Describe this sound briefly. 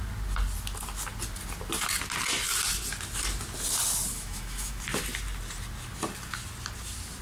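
Square sheet of origami paper being folded and creased by hand: scattered crinkles, short swishes and sharp little clicks of stiff paper.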